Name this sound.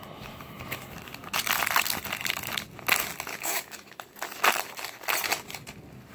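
card pack wrapper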